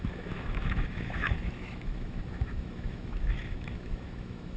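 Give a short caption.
River current running steadily.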